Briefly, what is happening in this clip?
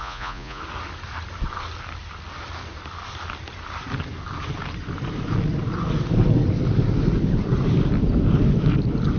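Baitcasting reel being cranked to retrieve a lure, with scattered sharp clicks and handling noise from the rod and reel.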